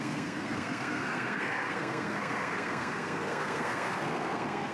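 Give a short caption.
A freight train's cars rolling past at track speed, wheels rumbling on the rails.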